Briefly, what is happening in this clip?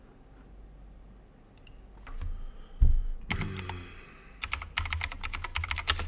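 Typing on a computer keyboard.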